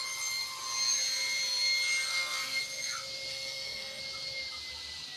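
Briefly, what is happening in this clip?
Powermatic table saw starting up and running with a steady whine while slicing a thin segmented wooden ring held in a sled jig, louder during the cut.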